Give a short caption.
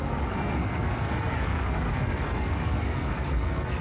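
Surf washing into a rocky cove.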